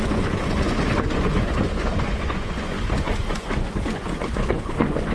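Mountain bike rolling fast down a rough, stony trail: tyres over loose stones with a dense, continuous rattle of the chain and frame.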